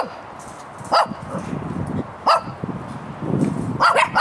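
Puppies yapping: three single short yaps about a second apart, then a quick run of three near the end.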